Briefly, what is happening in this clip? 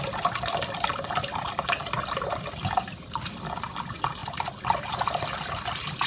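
Tap water running into a stainless steel bowl of water and shiso leaves, with a steady splashing rush.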